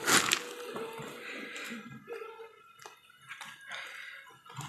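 Large leaves lining a basket rustling and crinkling as a hand moves eggs among them, with a few soft clicks. The loudest crackle is about half a second in.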